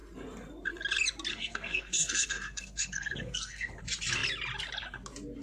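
A breeding pair of budgerigars chattering, with rapid warbles and harsh squawks. The calls start about a second in, are loudest around two and a half seconds in, and tail off near the end.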